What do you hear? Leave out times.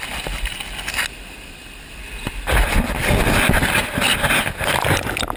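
Shallow stream water splashing and sloshing around a hand and a brook trout held at the surface against a waterproof action camera, in four bouts separated by quieter stretches.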